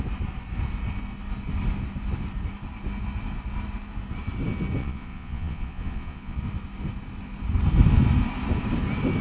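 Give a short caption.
Sport motorcycle engine running steadily at road speed under rough, gusty wind noise on the microphone.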